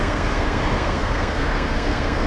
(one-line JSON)
{"title": "Castillo, Valparaíso, Chile - distant harbour ambience from a balcony", "date": "2015-11-23 21:30:00", "description": "harbour activity heard from balcony a few hundred meters away\n(Sony PCM D50, Primo EM172)", "latitude": "-33.04", "longitude": "-71.63", "altitude": "33", "timezone": "America/Santiago"}